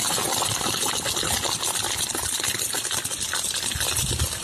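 Boiled rice and its starchy cooking water being poured from a large pot into a perforated metal colander. The water and rice fall through with a steady, dense splashing: the cooked rice is being drained.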